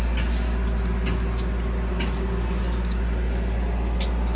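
A steady low hum, with a few faint clicks and rustles as a refrigerator door is opened.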